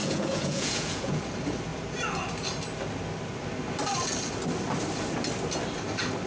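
Cardboard shoeboxes and their packing being handled as sneakers are unpacked: rustling and scraping in several bursts, with a few light knocks.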